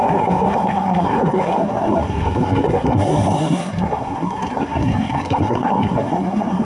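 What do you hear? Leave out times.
Muffled underwater water noise and bubbling picked up by a submerged camera, swelling and easing.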